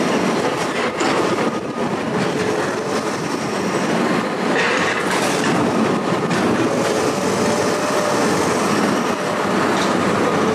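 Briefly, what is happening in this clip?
Scrap metal clanking and scraping as it is loaded into a heavy truck, over the steady running of heavy machinery.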